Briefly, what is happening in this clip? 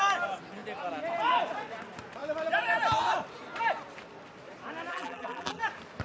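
Players and spectators shouting and cheering during an outdoor volleyball rally, with sharp slaps of hands hitting the ball.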